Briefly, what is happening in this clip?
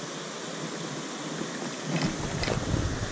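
Steady rush of a small mountain stream running over rocky riffles.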